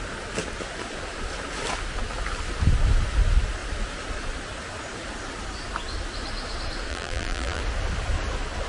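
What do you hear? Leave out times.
A shallow river running over rocks, a steady rush of water, with footsteps clicking on the stony bank now and then.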